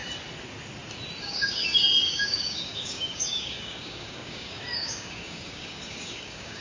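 Outdoor ambience: scattered short, high chirps and calls over a steady hiss, busiest and loudest about one and a half to two and a half seconds in.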